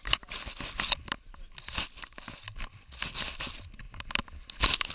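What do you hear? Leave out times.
Irregular rustling, scraping and crackling from a Xiaomi Yi action camera on a French Bulldog's harness as the dog moves through long grass: grass blades and fur rub against the camera and its microphone, with short knocks.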